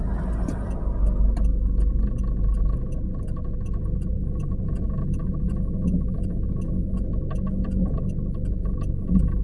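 Car interior: low steady engine and road rumble as the car creeps forward in slow traffic, with a faint steady whine and a regular light ticking over it.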